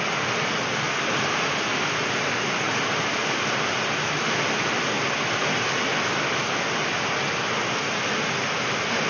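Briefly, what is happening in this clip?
Heavy rain pouring steadily: an even hiss of a downpour on trees and roofs that holds constant throughout.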